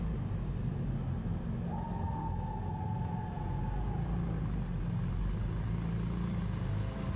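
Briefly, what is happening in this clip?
Motorcycle engine running steadily as the bike rides through a rough, unlined rock tunnel.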